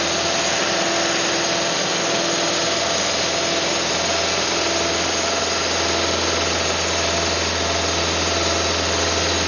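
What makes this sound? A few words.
sawmill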